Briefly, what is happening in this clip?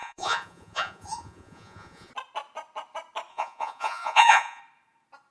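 Hen clucking and squawking.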